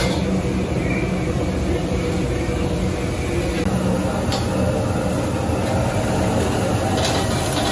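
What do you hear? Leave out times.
Egg fried rice being stir-fried in a wok over a high-output gas wok burner: the burner's steady roar, with a metal ladle clanking and scraping against the wok now and then.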